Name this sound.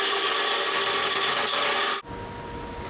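reciprocating saw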